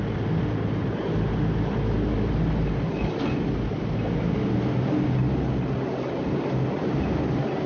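Pilot boat's engines running with water rushing along its hull as it keeps pace beside an underway container ship: a loud, steady, deep rumble.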